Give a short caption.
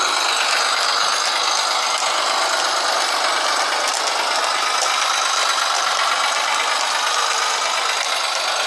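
Garden-railway model diesel locomotive hauling three loaded ballast wagons: a steady whirr of motor and gears with a faint wavering whine, wheels and wagons rattling along the track, and a few sharp clicks.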